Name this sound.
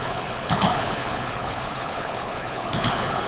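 computer mouse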